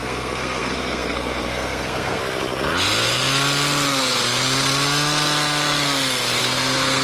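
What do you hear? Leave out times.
Craftsman gas-powered pole trimmer engine idling steadily.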